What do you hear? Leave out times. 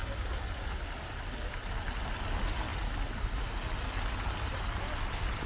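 Water jets of a large public fountain spraying and splashing into the stone basin, a steady hiss, over a low rumble and the voices of people around the square.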